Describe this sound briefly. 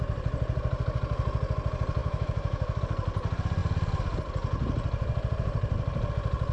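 Motorcycle engine running steadily with an even, rapid low pulsing.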